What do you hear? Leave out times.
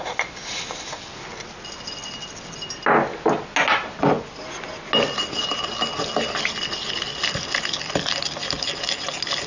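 Wooden spoon stirring a liquid with chili flakes in a glass mixing bowl, scraping on the glass, which rings faintly and steadily under the scraping.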